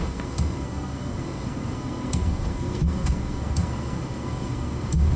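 A few faint computer mouse clicks scattered through, with two soft low thumps about three and five seconds in.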